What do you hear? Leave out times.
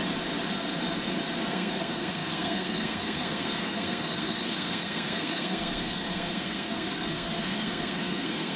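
Steady hiss of steam from a BR Standard Class 7 'Britannia' Pacific steam locomotive, with no exhaust beat.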